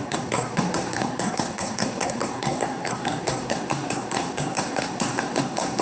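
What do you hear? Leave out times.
Fingernails tapping rapidly on a plastic bottle.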